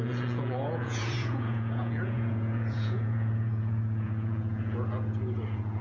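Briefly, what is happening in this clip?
A loud, steady mechanical drone: a low motor hum with its overtones, unchanging in pitch, with a few brief clicks or rustles over it.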